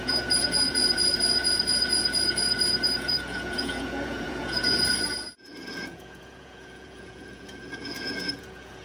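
Metal lathe cutting a steel drive-shaft tube, the turning tool giving a steady high-pitched squeal over the machine's hum. The sound cuts out abruptly a little past halfway, then resumes with a slightly higher whine.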